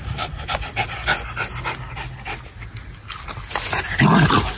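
Two Jack Russell terriers play-wrestling: quiet breathing and scuffling, then a brief loud vocal outburst from one dog about four seconds in.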